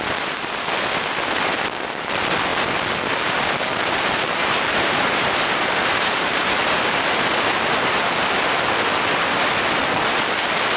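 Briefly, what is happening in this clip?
Dense, steady underwater crackle of snapping shrimp on a coral reef, heard through the camera's housing.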